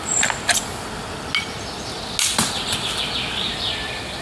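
A knife drawn from its sheath and knocked against an animal bone: a few small clicks, then three sharp knocks, the loudest about two and a half seconds in, as the bone is cracked into sharp pieces.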